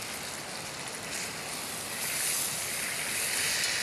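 Steak sizzling in a cast iron skillet over a propane canister stove: a steady hiss that grows louder about two seconds in.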